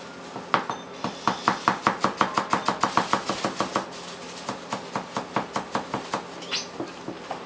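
Chinese cleaver chopping through a bundle of long white vegetable strips on a thick round chopping block. A fast, even run of about seven strokes a second starts about half a second in, then slows to spaced, uneven chops about halfway through.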